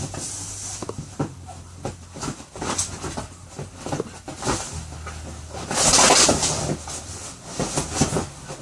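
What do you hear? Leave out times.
A dog and a rooster scuffling on a leather couch.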